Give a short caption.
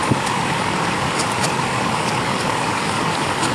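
A steady, unchanging mechanical hum and rumble.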